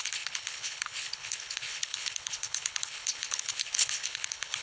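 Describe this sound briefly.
Stylus tip tapping on an iPad's glass screen: many light, quick clicks in irregular runs, with a few short scratchy strokes as it writes.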